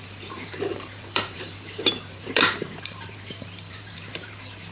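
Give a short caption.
Clear acrylic panels being handled and fitted together: a few sharp plastic clicks and taps.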